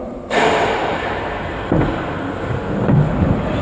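Rustling handling noise with two sharp clicks, one about one and a half seconds in and one about two and a half seconds in, as a car door is unlatched and opened.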